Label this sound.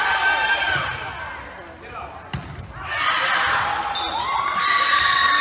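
crowd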